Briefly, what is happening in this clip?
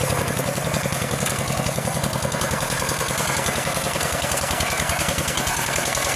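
Kubota walk-behind tractor's engine running steadily under load, pulling a plow through soil, with an even rapid firing beat.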